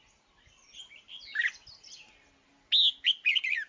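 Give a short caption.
Red-whiskered bulbul singing.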